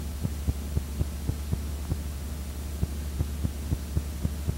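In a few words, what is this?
hum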